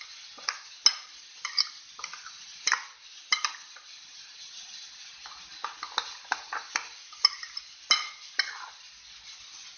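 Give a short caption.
A metal spoon beating raw eggs in a bowl.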